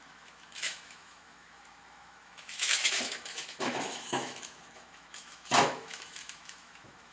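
Small plastic seasoning sachets crinkling and being torn open by hand, in several short rustling bursts with the sharpest near the end.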